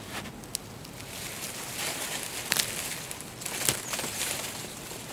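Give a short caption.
Dry common reed stalks rustling as they are grabbed and pulled by hand, with several sharp snaps as stems break.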